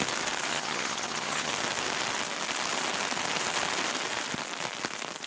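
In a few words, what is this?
rain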